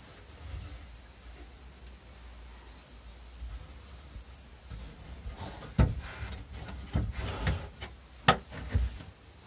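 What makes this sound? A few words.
nail gun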